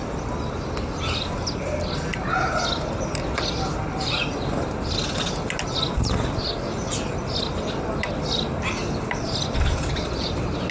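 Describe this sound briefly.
Sparrows chirping in a steady stream of short high chirps, with a few rising calls and several sharp clicks.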